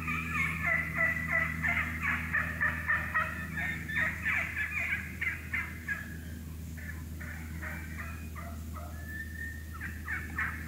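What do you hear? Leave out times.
A flock of wild turkeys clucking and cutting as they feed.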